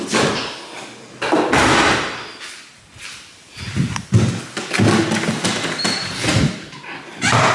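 An SUV's rear hatch is shut with a loud slam about one and a half seconds in. Thuds, knocks and handling noise follow, and a door opens and closes near the end.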